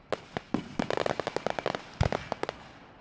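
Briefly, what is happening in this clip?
Large fireworks display.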